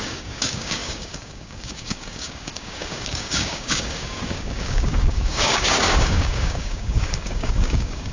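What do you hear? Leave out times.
Rustling of clothing and tent fabric with small handling clicks and knocks inside an ice-fishing tent.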